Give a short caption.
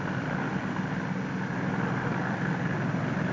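An engine running steadily: a constant low hum with a fainter, higher whine above it.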